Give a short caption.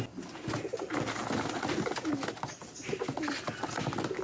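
Racing pigeons cooing in a wooden mesh loft, with short knocks, scuffles and wing flaps as a pigeon is caught by hand and taken out.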